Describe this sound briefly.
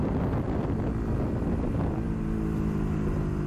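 Motorcycle engine running as it is ridden along a road.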